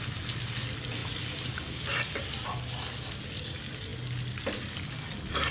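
Chicken and yogurt sizzling in oil in a nonstick kadai as a spatula stirs them, with a few scrapes and knocks of the spatula against the pan.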